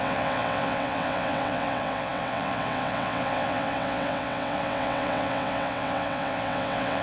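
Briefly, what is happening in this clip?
Small farm tractor's engine running steadily at one constant speed, its pitch holding level throughout.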